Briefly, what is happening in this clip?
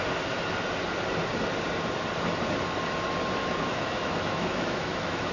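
Running sound inside a Tobu 8000 series motor car, MoHa 8266, with resistance control: a steady hum from its TM-63 traction motors, with a faint whine and wheel-on-rail noise, slowly growing louder.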